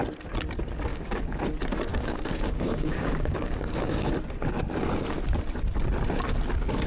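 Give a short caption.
An electric mountain bike rolling over rocky trail: tyres crunching and clattering over stones, with a constant rattle of many small knocks from the bike.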